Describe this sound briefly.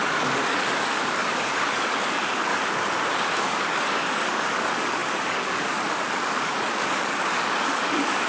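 A large audience applauding in a big stone basilica.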